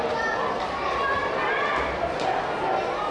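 Many voices talking and calling at once, children's voices among them, as a steady babble of chatter with no single clear speaker.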